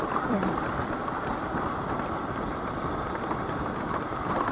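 Steady rushing wind and road noise from riding a Daelim Witty 100 scooter, with no distinct engine note standing out.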